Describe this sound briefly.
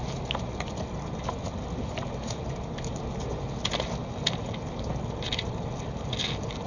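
Japanese pond turtles biting and crunching food from a plastic feeding dish.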